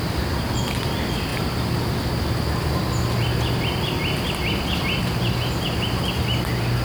In the woods, birds sound
Zoom H2n MS+XY